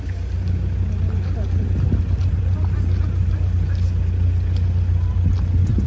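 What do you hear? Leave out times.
A boat's motor running steadily with a low, even hum as it moves along the water.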